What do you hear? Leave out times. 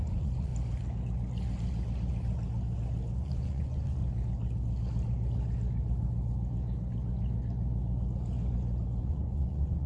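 A steady low hum and rumble that does not change, with no sudden sounds.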